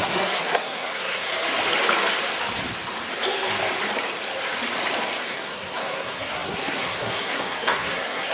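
Sea water sloshing, splashing and gurgling around sea kayaks inside a rock sea cave, with irregular splashes from paddle strokes.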